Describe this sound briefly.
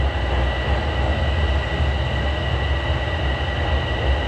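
Toronto subway train (TTC Line 1) pulling into an underground station.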